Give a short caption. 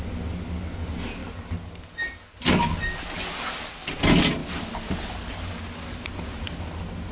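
A 1980 ValmetSchlieren traction elevator running, a steady low hum inside the car.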